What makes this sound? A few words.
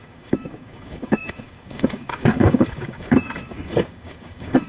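steel wool scrubbing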